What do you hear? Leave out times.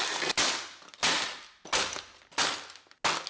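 A cardboard Lego box being torn open and the plastic parts bags inside being pulled out and handled.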